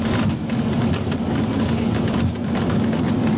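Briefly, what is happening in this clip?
Boeing 737 Classic cockpit noise during landing: a steady rush of engine and airflow noise over a constant low hum.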